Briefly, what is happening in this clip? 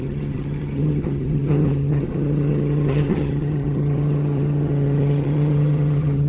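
2014 Hyundai Genesis Coupe 3.8's V6 running through a straight-piped full exhaust (headers, 2.5-inch piping, catback), heard from inside the cabin: a loud, deep, steady engine note.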